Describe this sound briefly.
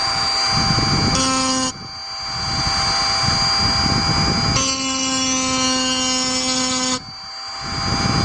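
Handheld rotary tool (Dremel-type) running at speed with a steady high whine while its ball burr engraves a metal talisman disc.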